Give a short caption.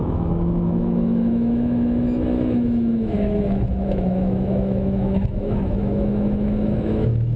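Renault Sport hatchback four-cylinder engines driven hard around a circuit, recorded by cameras on the car body.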